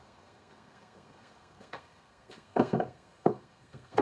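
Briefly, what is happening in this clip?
Wooden whetstone holders and whetstones being set down and fitted into a wooden sharpening stand: a series of sharp wooden knocks and clunks.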